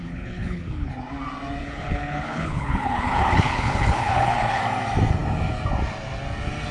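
Two 125 cc two-stroke racing kart engines, their pitch falling as they brake into a hairpin and rising as they accelerate out. The engines grow louder toward the middle as the karts pass nearest, with a rasping hiss over them.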